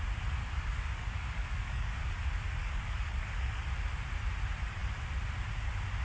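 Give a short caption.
Loud, steady hiss with a deep rumble underneath. It does not change, and has no pitch or rhythm.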